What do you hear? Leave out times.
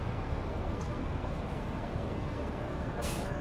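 Busy city street ambience: steady traffic rumble and noise.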